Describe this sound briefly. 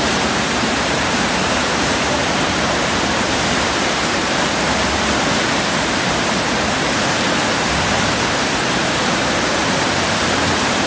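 Fast creek water rushing through whitewater rapids: a steady, even rush with no breaks.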